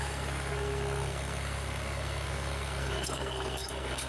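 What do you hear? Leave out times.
Small crawler bulldozer's diesel engine running steadily under working load, with scattered clanks and rattles.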